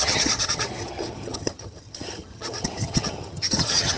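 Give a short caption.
Felt-tip marker scribbling on paper in fast back-and-forth strokes while colouring in, in two stretches, with a few light clicks and knocks on the table between them.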